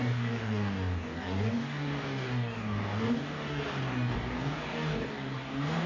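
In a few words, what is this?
car exhaust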